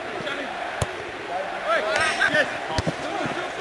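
Football kicked during play: three sharp thuds, about a second in, about three seconds in and once more just before the end, with players shouting between them.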